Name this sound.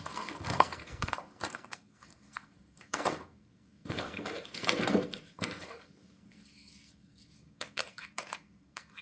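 plastic toys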